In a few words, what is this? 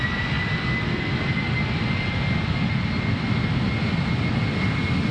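jet engine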